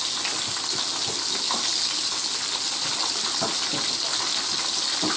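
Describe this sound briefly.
Flour-coated chicken fried steak frying in oil in a skillet: a steady sizzle with scattered crackles and pops.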